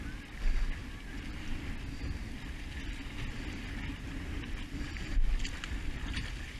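Wind rumbling on a body-worn action camera's microphone, over splashing from people wading through shallow pond water. There is a sharp low bump about three-quarters of the way through.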